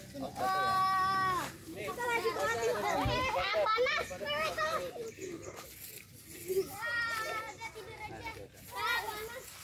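Children's voices shouting and calling out while playing, with one long, steady, high call about half a second in and a busier burst of overlapping voices around the middle. A brief low thump comes about three seconds in.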